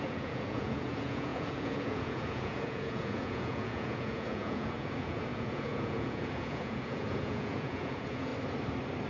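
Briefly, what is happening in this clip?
A long train of empty-looking open coal wagons rolling past close by: the steady noise of steel wheels on the rails.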